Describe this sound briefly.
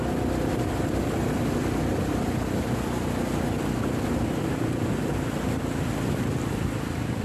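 Motorcycle engine running steadily at low speed while wading through flood water on a road, with water washing around the wheels.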